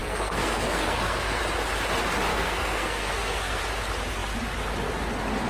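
Steady wash of sea surf breaking on a sandy beach.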